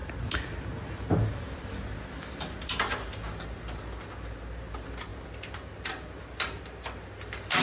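Thin sheet-steel I/O shield knocking and clicking against the steel PC case as it is handled and pressed into the case's rear opening: scattered light taps, a few close together around three seconds in, and a sharper click just before the end.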